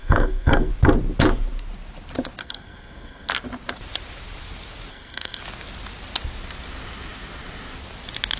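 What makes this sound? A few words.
knife carving wood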